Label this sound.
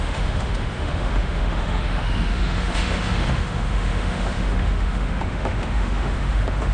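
wind noise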